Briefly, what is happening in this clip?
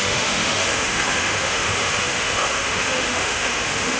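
Waterfall cascading over rocks: a steady rush of falling water.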